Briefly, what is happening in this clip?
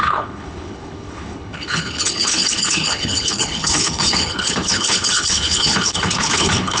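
Wire whisk clinking fast against the inside of a stainless steel saucepan, stirring rice vinegar, sweetener and salt until the powder dissolves.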